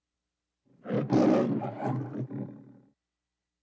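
A loud, rough roar of about two seconds in several surges, starting about a second in after silence.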